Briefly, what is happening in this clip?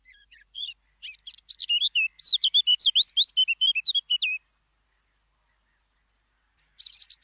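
Great tit calling.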